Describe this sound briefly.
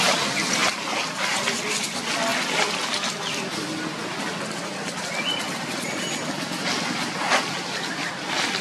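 Dry leaf litter rustling and crackling in many short irregular snaps, with a few brief high bird chirps over a steady outdoor hiss.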